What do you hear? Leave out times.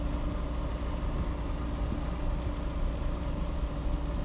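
Car driving slowly, heard from inside: a steady low engine and road rumble with a faint hum.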